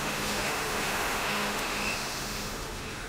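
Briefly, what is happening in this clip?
Outdoor ambience: a steady wash of noise, like surf.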